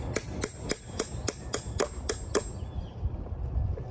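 Hammer tapping a screw through the bottom of a plastic cup to punch a hole: about ten light, evenly paced strikes, three or four a second, that stop a little past halfway.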